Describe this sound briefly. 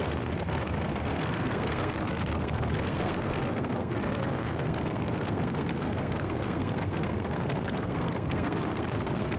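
Loud wind buffeting the microphone over the road noise of a moving vehicle.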